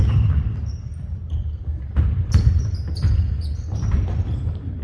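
Basketball bouncing on an indoor court, with sneakers squeaking on the floor as players move.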